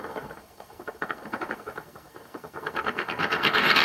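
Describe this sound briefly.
A coin spinning on a wooden tabletop, rattling in rapid clicks.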